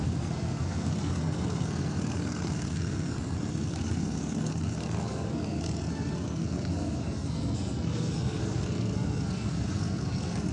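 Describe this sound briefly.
Motorcycles and cars passing close by on a road in a steady stream, their engines running in one continuous rumble.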